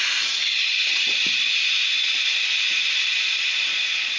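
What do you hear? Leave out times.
Nitrogen rushing out of a pressurized copper line set at the air handler: a loud hiss that starts suddenly and slowly fades as the test pressure bleeds off.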